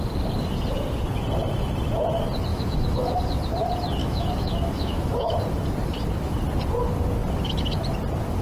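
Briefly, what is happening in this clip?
Small finches chirping and twittering in short calls and quick trills, over a steady outdoor background noise.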